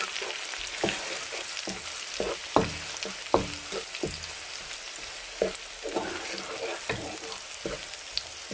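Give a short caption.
Chopped onions sizzling in hot oil in a kadhai, stirred with a wooden spatula that knocks and scrapes against the pan many times.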